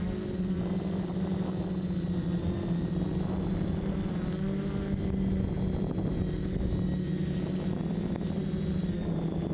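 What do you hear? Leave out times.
FPV quadcopter's electric motors and propellers buzzing in flight, heard from the onboard camera, the pitch wavering with throttle.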